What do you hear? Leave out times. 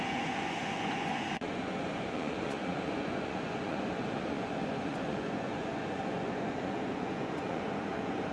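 Engine of a ship's tender boat running steadily under way.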